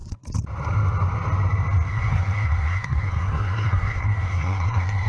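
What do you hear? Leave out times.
Wind buffeting the camera microphone on a moving Pedego electric bike, with the hub motor's whine rising and falling in pitch as speed changes; the audio is sped up fourfold.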